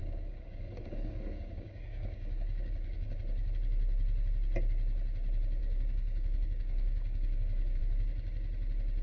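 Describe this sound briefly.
ATV engine running under way on a rough trail, revving up early and easing off, with a few sharp knocks from bumps.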